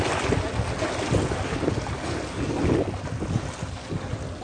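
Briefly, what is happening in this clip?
Wind buffeting the microphone over seawater washing against the rocks of a breakwater: a steady, rumbling rush.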